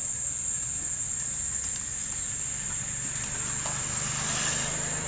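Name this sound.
insect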